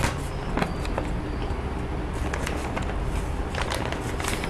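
Light rustling and handling noises with a sharp click about a quarter second in, over a steady low room hum.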